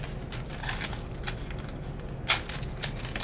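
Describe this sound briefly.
Trading cards being handled and a card pack's wrapper being torn open: a few short crinkling, tearing rustles over a low hum.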